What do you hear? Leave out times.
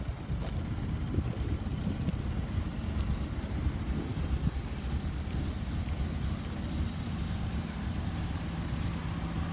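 2001 Toyota Avalon's 3.0 V6 idling with a low, uneven rumble; the engine has a slight misfire.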